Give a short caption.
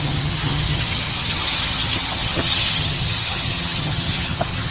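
Garden hose spraying water onto a horse's coat and the wet wash-rack floor.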